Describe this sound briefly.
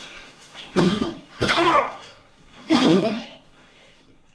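A man coughing harshly in several loud bursts.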